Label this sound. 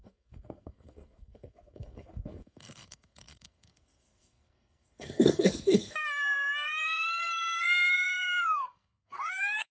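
cat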